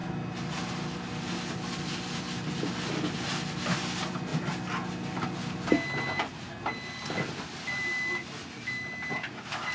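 Microwave oven running with a steady hum while melting butter, stopping about five and a half seconds in, then giving a string of beeps about once a second to signal the end of the cycle.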